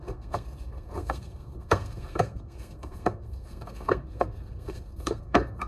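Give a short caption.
Scattered light clicks and taps of plastic engine-cover parts being handled and worked loose by gloved hands.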